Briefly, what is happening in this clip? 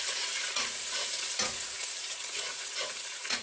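Garlic and onion sizzling in oil in a stainless steel frying pan while a metal slotted spatula stirs, scraping and clacking against the pan. The sizzle is steady.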